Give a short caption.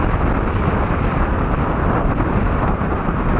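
Strong wind buffeting the microphone, with the low jet rumble of a Boeing 747-400's engines under it.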